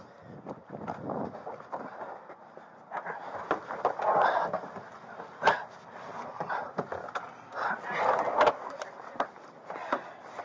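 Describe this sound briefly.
Scuffling, rubbing and repeated knocks as a man is hauled out of a patrol car's back seat, heard close on a body-worn camera microphone, with voices talking over it at times.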